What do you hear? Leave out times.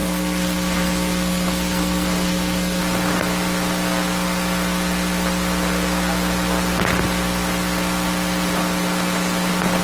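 Steady electrical mains hum, with a few faint clicks and knocks.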